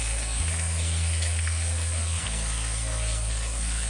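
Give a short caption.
Outdoor garden ambience.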